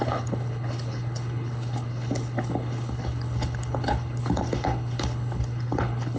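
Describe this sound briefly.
German shorthaired pointer gnawing a beef soup bone, with scattered cracks and crunches of teeth on bone.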